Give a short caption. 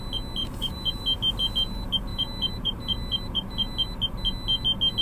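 A car's parking sensor beeping in quick short pips while parking, in two spells.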